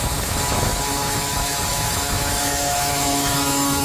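Small two-stroke 49cc petrol engine of a mini dirt bike running under way at a steady pitch, with rough noise from the ride underneath.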